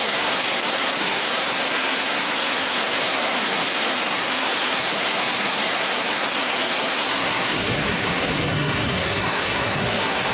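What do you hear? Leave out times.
Steady rush of falling water from a waterfall.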